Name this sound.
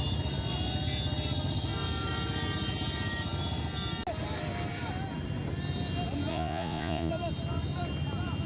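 traffic and crowd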